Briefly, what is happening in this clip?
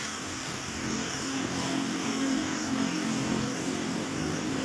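Heavy rain pouring down steadily.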